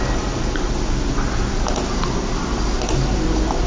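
A few faint computer mouse clicks, spaced roughly a second apart, over a low steady hum.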